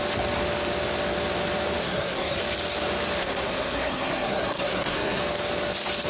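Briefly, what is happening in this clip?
Soft scuffling of a kitten pawing at a toy on a fabric sofa.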